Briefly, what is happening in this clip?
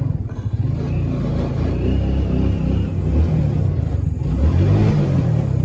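Motorcycle engine running at low speed.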